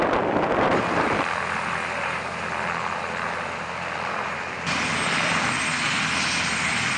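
AH-1 Cobra-type attack helicopter running on the ground close by, with its turbine whine and the noise of its turning rotors. The sound shifts abruptly about a second in and again about four and a half seconds in.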